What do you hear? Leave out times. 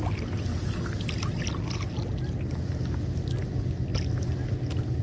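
Scattered, distant calls of a large flock of migrating birds flying overhead in long skeins, over a steady low rumble.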